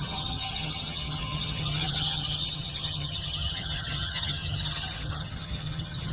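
1/18-scale RC crawler truck crawling slowly over dirt: a steady low drone from its electric motor and geartrain under a steady high hiss.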